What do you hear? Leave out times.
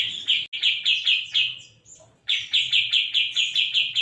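Cucak jenggot (grey-cheeked bulbul) singing.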